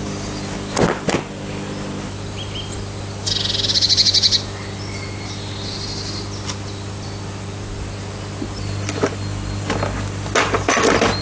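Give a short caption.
Water sloshing and splashing in a plastic washing-up bowl as a Cold Steel Trail Hawk's steel head is rinsed by hand, with occasional knocks of the head against the bowl.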